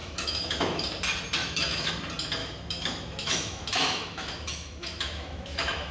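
Hand tools knocking and clinking on metal, irregularly a few times a second, as the engine and transmission halves of a John Deere tractor are joined together, over a steady low hum.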